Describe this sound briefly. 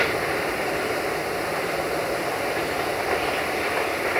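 Loaded open freight wagons rolling away along the track: a steady rumble of wheels on rails with a few faint clicks, growing slightly fainter.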